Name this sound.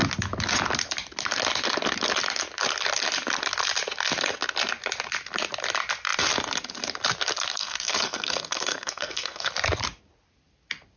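plastic wrapper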